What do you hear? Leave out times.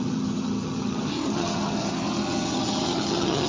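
Car engines running hard under acceleration, heard from inside the cabin of a 1966 Chevrolet racing a Holden Commodore VE with a 6.0-litre V8. The engine note holds steady.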